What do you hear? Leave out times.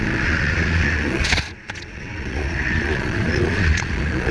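Racing jet ski's engine running hard at high revs, with water spray rushing past and sharp knocks of the hull hitting chop.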